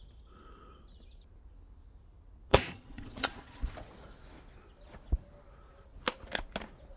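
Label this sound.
air rifle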